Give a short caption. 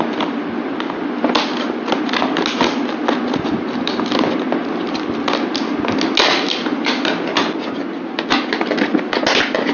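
Stiff clear plastic blister packaging being cut with scissors and pried open, crackling and snapping irregularly.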